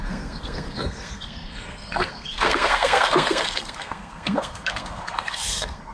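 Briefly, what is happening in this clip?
Outdoor ambience at a still-water lake: small birds chirping.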